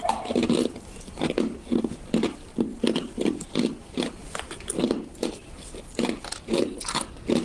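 Hard ice cubes crunching between teeth as they are chewed, a steady run of crunches about two to three a second with sharp cracking clicks.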